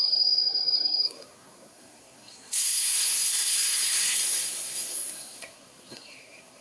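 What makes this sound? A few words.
air rifle fill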